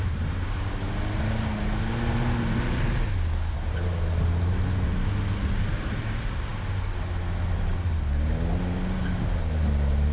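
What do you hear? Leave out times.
Off-road 4x4's engine running under load on a snowy uphill track, its pitch rising and falling with the throttle.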